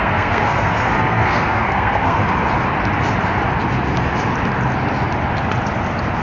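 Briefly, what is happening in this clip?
Steady outdoor background hiss and hum with a few faint, scattered clicks.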